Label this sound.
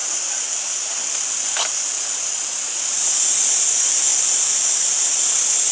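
insects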